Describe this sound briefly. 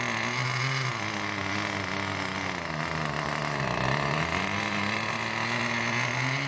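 Nitro RC monster truck's small glow engine running on a stand, its speed rising and falling over and over, with two deeper drops in revs along the way.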